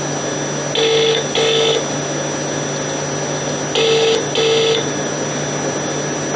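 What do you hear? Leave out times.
Telephone ringback tone from a mobile phone.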